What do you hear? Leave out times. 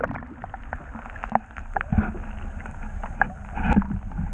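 Water sloshing around a plastic fishing kayak at sea, with wind on the microphone and irregular knocks and clicks from the hull and gear as a hooked fish is fought.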